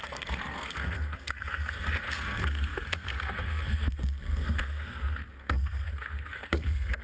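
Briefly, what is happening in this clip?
Surf whitewater rushing and splashing over a board-mounted GoPro Hero, with a heavy buffeting rumble of water and wind on the microphone.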